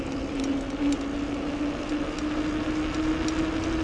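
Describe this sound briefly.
Riding a bicycle on a road: rolling and wind noise.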